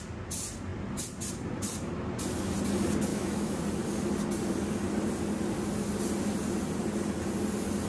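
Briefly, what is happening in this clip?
Gravity-feed spray gun hissing as it sprays polyester primer onto a car's wing, over a steady low hum.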